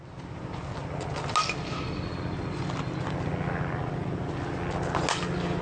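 Softball bat striking the ball in batting practice: two sharp cracks, about four seconds apart, over a steady low background rumble.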